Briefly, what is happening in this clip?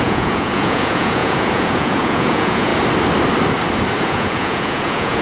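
Whitewater of a river rapid rushing steadily around a standing wave.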